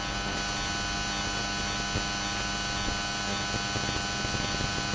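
Steady electrical hum with hiss, made up of many fixed tones, with a slight swell a little after three seconds.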